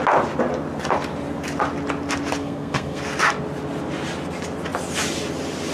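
Vinyl top material rustling as a sheet is unrolled and dragged across the padded roof: several brief rustles, the first about a third of a second in the loudest, and a softer, hissier slide about five seconds in.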